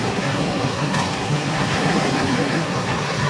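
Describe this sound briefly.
Ford pickup truck's engine running steadily at low speed as the truck rolls slowly forward.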